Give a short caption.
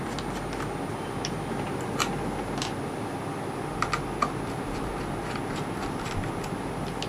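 Scattered small clicks and taps of a screwdriver and fingers on the plastic HP Officejet Pro 8100 printhead as its green contact circuit board is unscrewed and lifted off.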